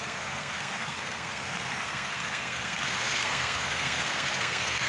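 Stream water rushing and splashing down over rocks in a small cascade, a steady hiss that grows louder toward the end.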